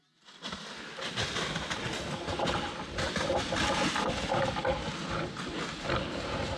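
Dry leaves and brush rustling and crackling, with many sharp snaps of twigs, starting abruptly about half a second in.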